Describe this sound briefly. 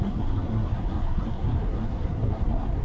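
Steady low road and engine rumble of a moving vehicle, heard from inside, with a faint steady whine over it.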